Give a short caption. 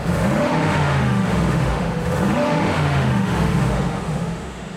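Mercedes-AMG G63's twin-turbo V8 through a catless Fi Exhaust, revved over and over in short throttle blips.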